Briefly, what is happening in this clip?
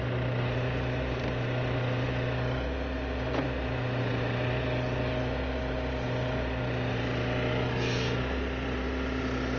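Neuson 6003 excavator's diesel engine running steadily.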